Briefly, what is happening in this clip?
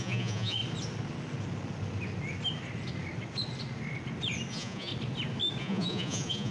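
Several songbirds singing at once.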